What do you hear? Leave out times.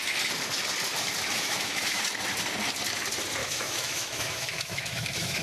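Marble-sized hail and heavy rain pelting the roof of a fifth-wheel camper, heard from inside as a very loud, dense rush of countless small hits.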